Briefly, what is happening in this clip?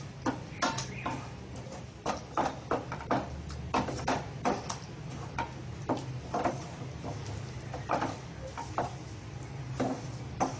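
A spatula knocking and scraping against a stainless steel pan while stirring a thick masala.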